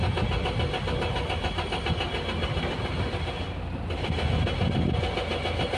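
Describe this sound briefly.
Diesel dump truck engine running steadily as the truck pulls away across the dirt.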